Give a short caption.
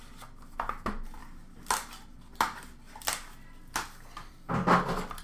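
Hands unwrapping and opening a sealed hockey trading-card box: irregular crinkles, clicks and light taps of wrapper and cardboard being handled, with a few louder knocks along the way.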